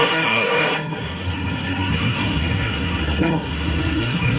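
Bus horn sounding, one loud blast of about a second, then a second, shorter blast about three and a half seconds in, over the steady running noise of the bus engine and road.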